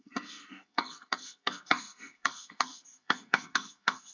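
Chalk writing on a blackboard: about a dozen short, sharp chalk strokes in quick, uneven succession as letters are written.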